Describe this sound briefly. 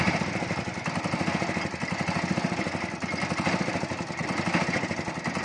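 Small engine running steadily, driving a roller sugarcane juice crusher as cane stalks are fed through.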